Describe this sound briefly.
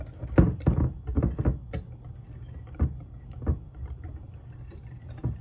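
Wire whisk beating thin clafoutis batter of eggs, sugar, flour and milk in a glass bowl, its wires clicking rapidly against the glass.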